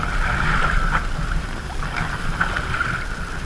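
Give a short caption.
Kayak paddling: the blades dip and water splashes and trickles off them and along the hull in a steady wash, with a few faint knocks. Low wind rumble on the microphone underneath.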